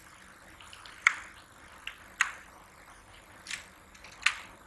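About five short, sharp clicks, irregularly spaced, from a computer keyboard and mouse being worked, over faint room hiss.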